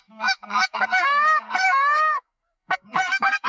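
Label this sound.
goose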